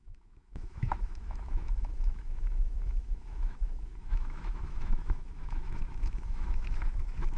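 Skis running through deep powder snow, a continuous hiss with a low rumble of wind buffeting the camera microphone, starting suddenly about a second in, with scattered small clicks and knocks of ski gear.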